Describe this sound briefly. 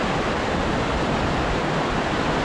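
Steady hiss and wash of ocean surf breaking on a rocky shore.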